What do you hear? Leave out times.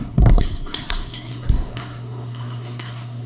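Handling knocks as a camera is set down on a stone countertop.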